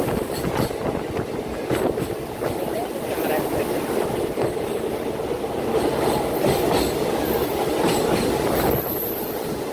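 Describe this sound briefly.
Train running on rails, heard from aboard: a steady rumble of wheels with clacks at uneven intervals as the wheels pass over rail joints.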